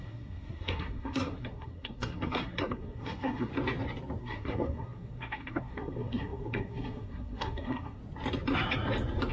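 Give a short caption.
Irregular small clicks, taps and rattles of plastic and metal fuel line fittings and clips being worked by hand under the van, over a low steady hum.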